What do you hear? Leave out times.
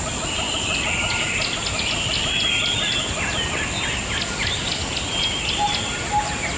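Forest bird chorus: many birds chirping and calling over one another, with a fast trill underneath and a steady high hiss.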